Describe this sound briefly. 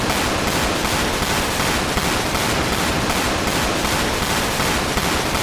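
Loud, heavily distorted audio from a layered remix of a Japanese emergency-alarm video: many stacked copies smear into a steady wall of harsh noise with a fast, dense crackle and no clear alarm tone.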